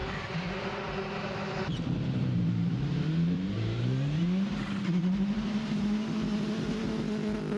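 A Prodrive-built 2.0-litre turbo Subaru Impreza rally car and a Ford Focus RS accelerating hard through the gears in a side-by-side drag race. The engine notes climb in pitch and drop back at each upshift, then hold a steady high note for the last three seconds.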